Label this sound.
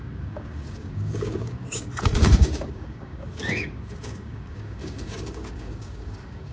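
cockatiel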